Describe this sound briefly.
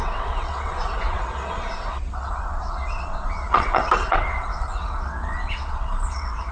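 Knocking on a door: four quick raps.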